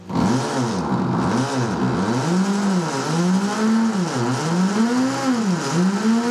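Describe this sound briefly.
Hammer drill with a masonry bit boring into a masonry wall; its motor whine rises and falls in pitch over and over as it works.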